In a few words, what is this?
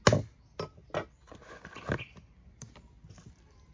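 meat pounding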